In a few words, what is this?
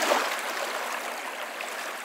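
water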